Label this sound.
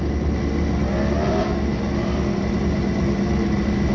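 motorcycle engine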